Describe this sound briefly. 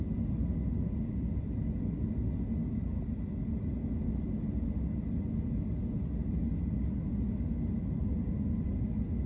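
Boeing 737-700's CFM56-7B jet engines heard from inside the cabin during taxi, a steady low rumble with a faint steady whine.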